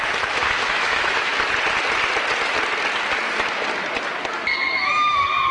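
Audience applauding steadily, with a brief high, held tone sounding over it for about the last second.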